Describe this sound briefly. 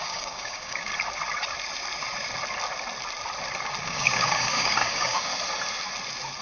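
A scuba diver breathing through a regulator, heard underwater through the camera housing.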